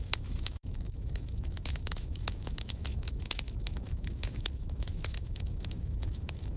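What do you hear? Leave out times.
Wood fire crackling in a fireplace: irregular sharp pops and snaps over a low steady rumble.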